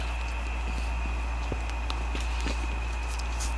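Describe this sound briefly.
Steady low electrical hum with a faint high whine, and scattered soft clicks and smacks of a man chewing food close to the microphone.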